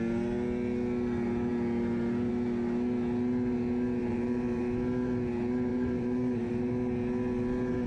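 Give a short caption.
Snowmobile engine running under throttle through snow.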